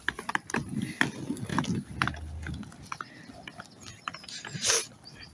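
Small wheels rolling over rough, cracked asphalt: a low rumble with irregular clicking and rattling. A short loud hiss comes about five seconds in.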